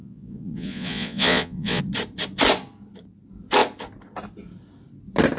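Makita 18V cordless impact driver running briefly to do up a bolt on a petrol lawnmower, followed by several sharp clacks and knocks as the tools are handled.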